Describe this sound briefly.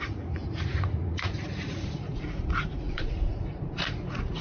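Hands handling a passport-size Traveler's Notebook as refill booklets are fitted under its elastic cords.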